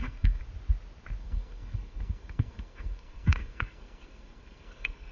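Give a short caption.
Mountain bike rattling and knocking over a rough trail at speed, with low wind rumble on the action-camera microphone.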